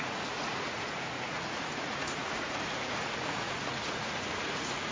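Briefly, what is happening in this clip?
Steady rain falling, an even hiss with a few louder drips ticking now and then.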